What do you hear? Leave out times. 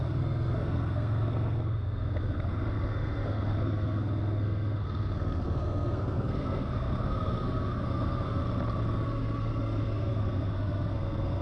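Harley-Davidson Sportster's V-twin engine running steadily under way, picked up close by a camera mounted on the bike, its note drifting slightly up and down with the throttle.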